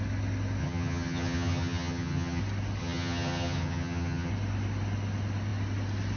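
A steady low hum under a faint, even hiss, with a short swell of hiss about three seconds in.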